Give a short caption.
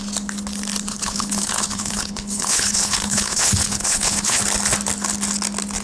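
Foil wrapper of a 2014 Topps Valor football card pack crinkling as it is opened by hand.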